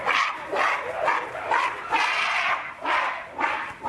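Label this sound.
gorilla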